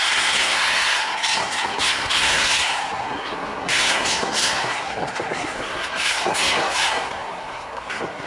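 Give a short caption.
Night city street ambience.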